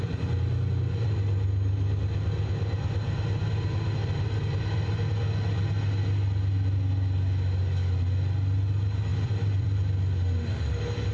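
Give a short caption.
Nova Bus LFS city bus heard from inside the passenger cabin: a loud, steady low engine and drivetrain drone that swells and eases several times as the bus speeds up and slows.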